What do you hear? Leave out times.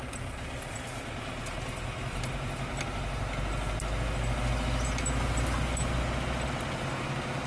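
Engine and road noise heard inside a vehicle's cabin while driving, the engine's drone swelling and easing several times with the throttle.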